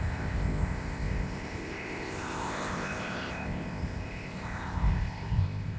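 Steady low rumble of a car driving slowly, heard from inside the cabin. Near the middle a broad swell of noise builds and fades as a city bus passes close alongside.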